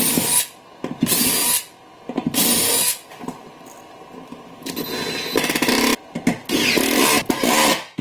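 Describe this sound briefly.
Cordless power drill driving screws into plywood in about six short bursts, fastening a rotating lazy-susan shelf's base to a cabinet floor.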